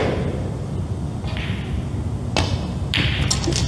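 Snooker cue striking the cue ball with a sharp click about two and a half seconds in, then a louder click about half a second later and a few lighter knocks as the ball travels.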